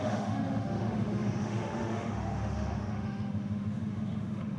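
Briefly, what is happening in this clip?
Ford Mustang's engine running with a steady low rumble as the car pulls slowly away.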